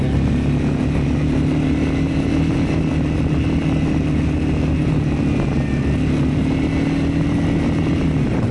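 Honda CRF250L's single-cylinder engine running steadily under way at a cruising pace, its note shifting about eight seconds in.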